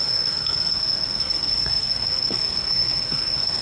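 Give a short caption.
A steady, high-pitched insect whine from the forest, one unbroken tone.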